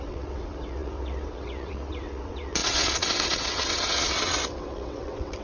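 A wire-feed welder's arc crackles and hisses for about two seconds, laying a short weld on the steel bracket, then stops abruptly.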